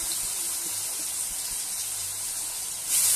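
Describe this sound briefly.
Ground onion-and-spice paste sizzling as it hits hot oil in a kadai, a steady hiss that slowly fades.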